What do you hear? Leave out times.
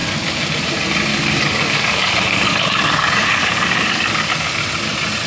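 N gauge model trains running on the layout: the steady whir of small locomotive motors and the rattle of wheels on the track.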